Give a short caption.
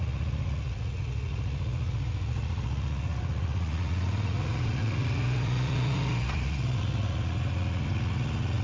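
Moto Guzzi V7 850's air-cooled transverse V-twin running through Mistral short slip-on exhausts while riding, heard from the saddle: a loud, deep, steady exhaust note.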